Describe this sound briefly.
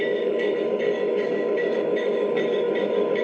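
Sound system of a Lionel Legacy NW2 diesel switcher model playing a steady diesel engine sound as the locomotive rolls on the track.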